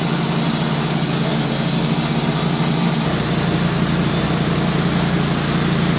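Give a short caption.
Wood-Mizer LT15 portable band sawmill running steadily as its blade cuts through a log.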